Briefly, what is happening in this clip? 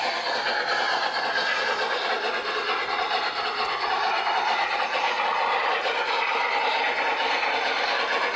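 1:22.5-scale garden railway model steam train running along outdoor track. It gives a steady, fast rhythmic rattle of wheels and drive with some hiss.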